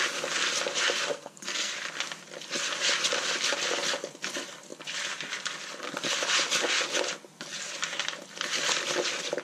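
Wooden spatula stirring chopped apple, celery, nuts and raisins into mayonnaise in a plastic mixing bowl: steady scraping of the spatula and pieces against the bowl, with a few brief pauses between strokes.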